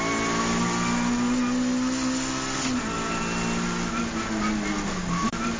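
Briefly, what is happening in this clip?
A saloon race car's engine under hard acceleration, heard from inside the cockpit.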